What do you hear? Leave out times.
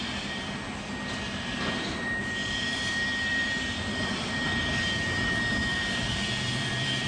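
Electric drive motor and gear reducer of a welding positioner turning its table at slow speed: a steady whirring hum with a thin, steady high-pitched whine over it.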